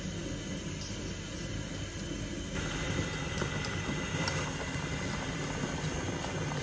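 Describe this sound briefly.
Water boiling in a frying pan on a gas cooker, a steady bubbling hiss, while a metal spoon stirs pap in a steel bowl set in the water, with a few light scrapes.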